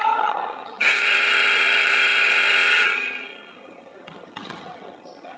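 Gym scoreboard horn giving one long, loud blast of about two seconds as the countdown clock runs out, marking the end of a timed break in play. The blast starts about half a second in and dies away in the hall's echo.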